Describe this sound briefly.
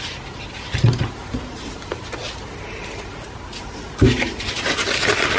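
Workbench handling noises from trolling motor parts and a paper towel: scattered light clicks and knocks.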